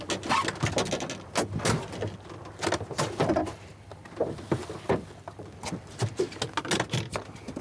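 Irregular knocks, taps and rattles as a tripletail is handled in a landing net on a boat deck while the hook is taken out of its mouth.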